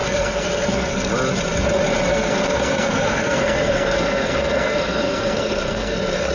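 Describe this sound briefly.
Rebuilt Paragon PV32R marine transmission spinning on a dyno test stand with a steady mechanical whine.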